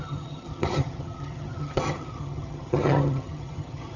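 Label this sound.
embroidery needle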